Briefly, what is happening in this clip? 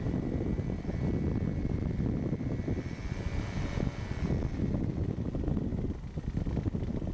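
Flexwing microlight trike's Cors-Air Black Bull two-stroke engine and pusher propeller running steadily, mixed with wind rushing over the open cockpit, as the trike comes down to land.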